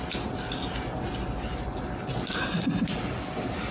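Boiled king crab leg shell being cracked and pulled apart by hand: faint scattered clicks and crackles of the shell, with a sharp snap about three seconds in. A short vocal sound from the person comes just before the snap.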